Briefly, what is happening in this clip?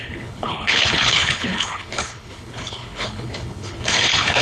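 Plastic icing piping bag crinkling as it is squeezed and handled, in three short bouts.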